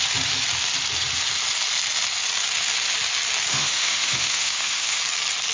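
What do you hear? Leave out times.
Marinated chicken pieces sizzling steadily as they fry on a hot flat griddle (tawa).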